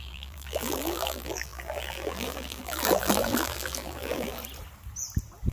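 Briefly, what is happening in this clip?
Kayak paddle splashing in river water, with water dripping and trickling.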